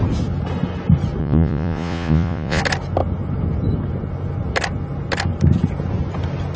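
Camera shutter clicking: a rapid burst of several shots about three seconds in, then two single shots about two seconds later, over a low steady hum.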